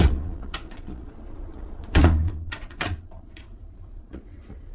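A handful of sharp knocks and clicks, the loudest near the start, about two seconds in and about three seconds in, over a steady low rumble.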